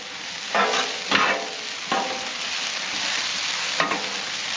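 Stir-fry noodles and vegetables sizzling on a hot Blackstone steel griddle while metal spatulas scrape and toss them, with a few scraping strokes in the first couple of seconds and another about four seconds in.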